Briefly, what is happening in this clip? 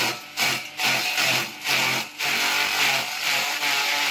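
Water buffalo tearing and crunching fresh-cut forage grass at a trough.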